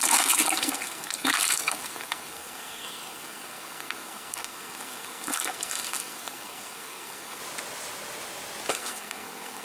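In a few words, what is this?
fish splashing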